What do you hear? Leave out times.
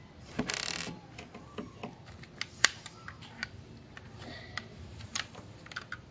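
Plastic Lego bricks of a puzzle box clicking and knocking as the box is handled and its parts slid and pulled. The light clicks come at irregular intervals.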